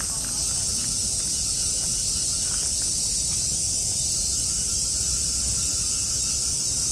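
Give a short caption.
Steady, high-pitched drone of an insect chorus that holds unchanged throughout, over a low background rumble.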